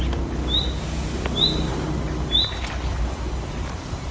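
A small songbird calling: a short, high chirp repeated three times, about a second apart, over a low steady rumble.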